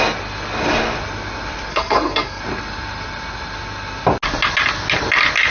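Mustard seeds and urad dal spluttering in hot oil in a clay pot: a few sharp pops at first, then, after an abrupt break about three and a half seconds in, a dense, rapid crackle of pops. Popping like this is the sign that the oil is hot enough for the tempering.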